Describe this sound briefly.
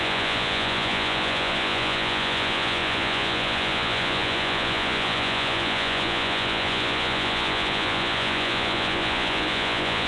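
Loud, steady rushing noise of wind and propeller wash on a camera mounted under a small propeller aircraft's wing during the takeoff run and climb.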